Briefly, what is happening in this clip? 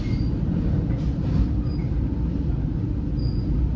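Inside an NJ Transit Comet V passenger coach at speed: a steady low rumble of the wheels running on the rails, with light clicks and brief faint squeaks from the wheels and car body.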